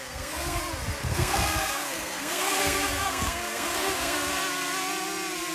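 A motor running without a break, its pitch rising and falling again and again.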